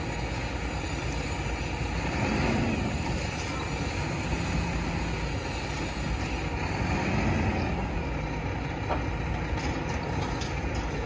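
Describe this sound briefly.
Diesel engine of a roll-off garbage truck running steadily.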